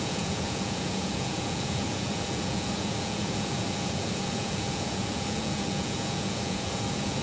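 Steady cabin noise of an Airbus airliner in flight on approach: an even rumble of engines and rushing air, with a faint steady high tone running through it.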